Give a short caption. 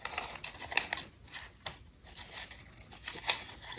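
Small scissors snipping through thin tracing paper in short, irregular cuts, with the paper rustling and crinkling as it is turned.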